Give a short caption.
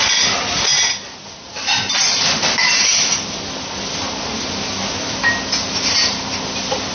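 Ceramic plates and cups clattering and clinking against each other and a plastic dishwasher rack as they are loaded, in irregular clusters of knocks, over a steady low hum.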